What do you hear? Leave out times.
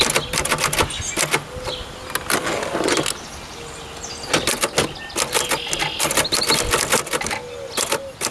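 Manual typing on a 1967 Holland-made Royal Quiet Deluxe portable typewriter: keys and typebars clack in quick, irregular runs of sharp strikes.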